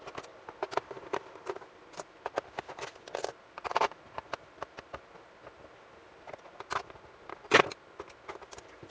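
Light, irregular clicks and taps of a Phillips screwdriver and fingers on an Asus X555L laptop's plastic bottom case as its screws are taken out, with a sharper knock about seven and a half seconds in.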